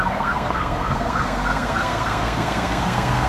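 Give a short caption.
Emergency vehicle sirens.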